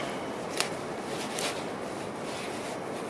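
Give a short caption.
Knife whittling a small wooden peg: a few short, soft scraping strokes of the blade shaving the wood.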